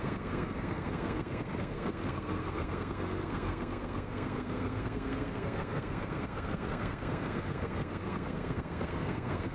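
A 1997 BMW R1100RT's air- and oil-cooled boxer twin running at a steady cruise, its note drifting slightly in pitch under dense wind and road noise.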